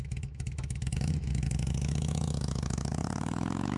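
Motorcycle engine idling with an even beat, then revved about a second in and held at higher revs.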